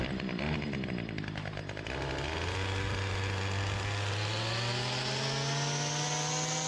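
Small two-stroke gas string trimmer engine running unevenly at first, then revving up about one and a half seconds in and holding a steady high-pitched buzz.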